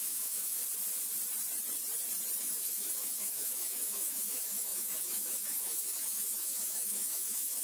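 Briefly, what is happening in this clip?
High-pressure cleaning spray gun blasting a metal grill grate.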